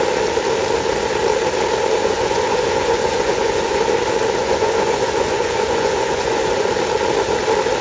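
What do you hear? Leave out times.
Water spraying steadily onto wet wood mulch, with a constant machine-like drone under the hiss that never changes.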